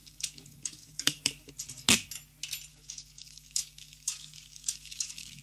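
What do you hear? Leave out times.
Noise-rock passage of irregular clattering and sharp knocks with dense high crackle over a steady low hum.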